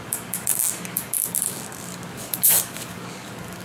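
Burlap ribbon rustling and crinkling in the hands as a bow is pinched and shaped: a quick run of short crinkles in the first two seconds, then one louder crinkle a little past halfway.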